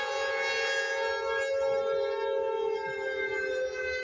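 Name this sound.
freight train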